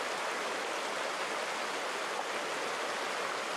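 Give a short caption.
Chalk Creek, a shallow high-mountain creek, running over a rocky cobble bed in a steady, even rush of water.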